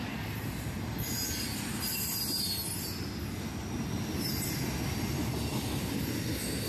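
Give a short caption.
Double-stack intermodal freight cars rolling past on steel wheels: a steady rumble of wheels on rail, with thin high-pitched wheel squeal coming and going.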